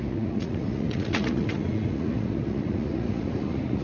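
Steady low mechanical hum from supermarket refrigerated meat display cases, with a couple of light clicks in the first second and a half.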